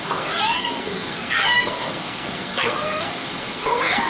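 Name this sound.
cat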